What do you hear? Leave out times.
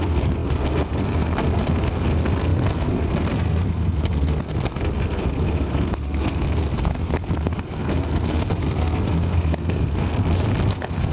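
Wind buffeting the microphone of a camera on a moving bicycle, a steady low rumble, with road noise from the ride along a tarmac lane.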